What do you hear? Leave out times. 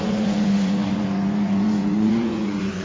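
Diesel pulling tractor under full load hauling the weight-transfer sled, its engine note climbing slowly.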